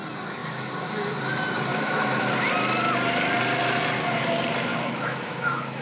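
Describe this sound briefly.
Go-kart engine passing on the track.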